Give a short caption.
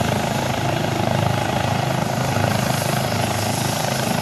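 Airbus H135 air ambulance helicopter running on the ground with its main rotor turning, readying for take-off: a steady turbine and rotor sound that grows gradually louder.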